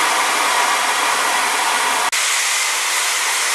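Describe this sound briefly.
Standing steam locomotive, LSWR Beattie 2-4-0 well tank 30587, venting steam with a loud, steady hiss. The hiss changes abruptly in tone several times.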